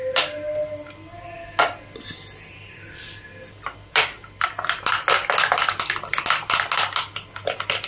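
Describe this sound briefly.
A fork stirring a thick mayonnaise-and-yogurt sauce in a ribbed glass bowl, its tines clicking and scraping rapidly against the glass. The clicking comes in two spells.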